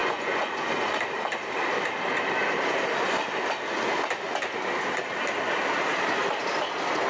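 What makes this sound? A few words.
train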